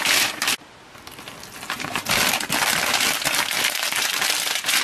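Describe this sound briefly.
Crinkling and rustling of MRE packaging being handled: the foil-laminate meal pouch and the plastic flameless ration heater sleeve crackling in the hands.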